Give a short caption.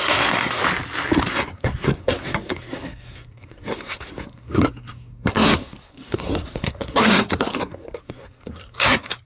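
Packing material being crumpled and crinkled while a small item is packed into a cardboard shipping box, in several long rustling stretches broken by short sharp knocks of the box being handled.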